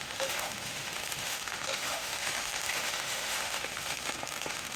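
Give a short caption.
Rice stir-frying in a hot pan.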